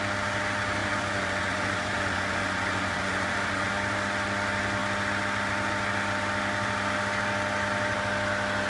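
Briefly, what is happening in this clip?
Homemade induction heater built from an induction cooker running under load with its cooling fan, heating a steel piece inside its copper work coil to red heat. It gives a steady electrical hum with a fan-like hiss over it.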